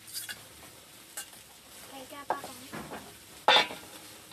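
A metal fork stirring wet glass noodles in a stainless steel bowl, with scraping and a few sharp clinks of metal on metal. The loudest clink comes about three-quarters of the way through.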